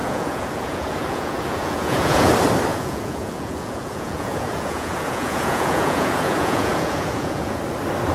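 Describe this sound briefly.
Ocean surf: waves breaking and washing in.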